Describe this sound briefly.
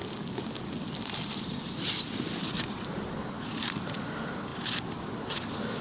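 Soft footsteps and rustling on the forest floor, with a few sharp twig snaps and crackles.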